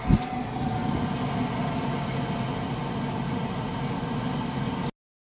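Gas heater burner lighting with a few clicks and a loud low thump just under half a second in, then burning steadily with a low rumbling hiss that cuts off suddenly near the end.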